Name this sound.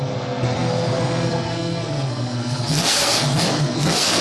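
race car engine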